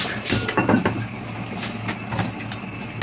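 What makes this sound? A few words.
pot lid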